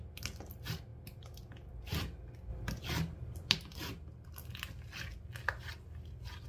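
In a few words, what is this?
slime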